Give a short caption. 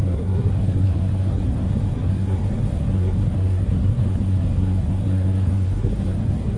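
Light propeller aircraft in flight heard from inside the cabin: a loud, steady engine and propeller drone with a deep hum underneath.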